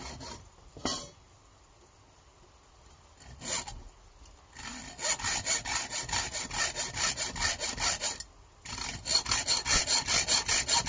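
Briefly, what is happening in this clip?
Hacksaw cutting into a flattened welding rod in rapid, even back-and-forth strokes, notching it for a lure's barb.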